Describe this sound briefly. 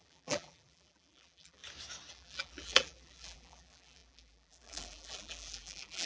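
Paper rustling and rubbing as a folded instruction leaflet and a small card are handled, coming in several bursts with a couple of sharp taps.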